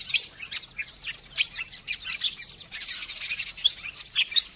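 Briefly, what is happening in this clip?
Many small songbirds chirping and twittering in a busy, overlapping chorus.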